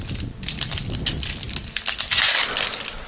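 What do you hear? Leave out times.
A trading-card pack wrapper being torn open and crinkled, with cards being handled.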